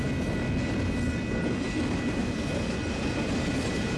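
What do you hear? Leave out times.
Double-stack intermodal freight cars rolling past at speed: steady wheel-on-rail rumble with rapid clicking and clatter.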